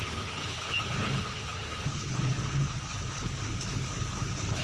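Steady low rumble of queued trucks and cars idling, under a steady hiss of wind and sea.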